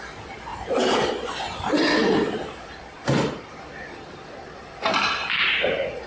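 Snooker play: a series of separate sharp clicks and short knocks of cue and balls, the loudest about one and a half seconds in.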